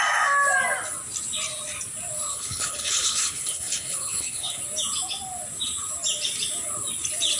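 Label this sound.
rooster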